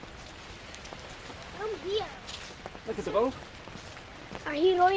Van der Helstplein, Amsterdam, Nederland - Onder de paraplu/ Underneath the umbrella
(description in English below)
Door de harde regen was het erg rustig op straat, des te mooier klonk het getik van de regen onder de parasol waar we moesten schuilen.
Because of the hard rain it was very quiet on the streets, the better the sound of the ticking rain underneath the umbrella where we had to take shelter.